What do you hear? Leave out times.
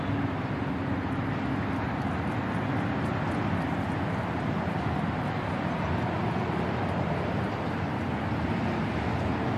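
Urban park ambience dominated by a steady wash of road traffic.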